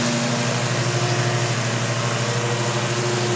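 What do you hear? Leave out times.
Ariens Ikon XD 52-inch zero-turn mower running steadily while cutting grass, a constant engine hum that swells and fades a little as the mower turns and moves nearer and farther.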